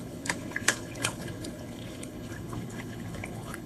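A spoon stirring chopped vegetables, chicken and sauce with a little water in a stainless steel pot: a few light clicks in the first second or so, then faint wet sloshing and squelching.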